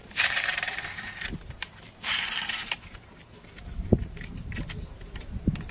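Small clicks, clinks and short scrapes of a die-cast metal model car being turned over in the hands, its little doors worked open.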